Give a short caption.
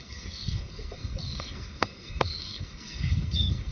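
Small birds chirping in many quick, high calls, with gusts of wind rumbling on the microphone.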